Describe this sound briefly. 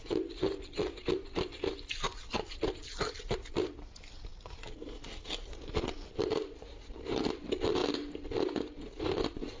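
Crushed ice being chewed close to a clip-on microphone.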